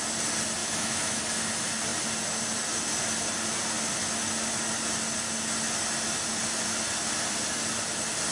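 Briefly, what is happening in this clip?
Horizontal machining centre (Hyundai-WIA WH 63 TM) running with its spindle head traversing: a steady whirring hiss over a constant low hum.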